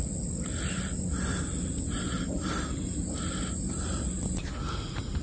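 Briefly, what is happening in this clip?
Tropical forest insects.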